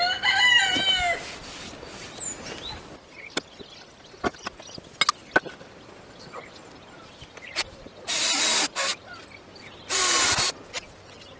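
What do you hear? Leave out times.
Cordless drill/driver running in repeated short bursts, driving screws into the timber frame.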